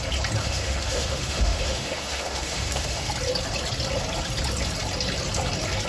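Steady background hiss, with faint handling of a leather shoe being set down and touched on a cloth.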